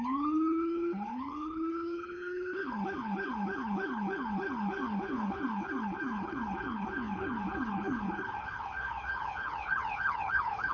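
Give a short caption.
Emergency siren on an FDNY Chevrolet Silverado 2500HD battalion chief's pickup: three rising wails.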